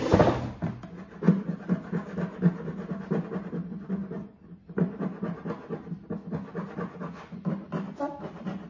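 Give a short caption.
A wheeled plastic ice chest being swung round on its wheels.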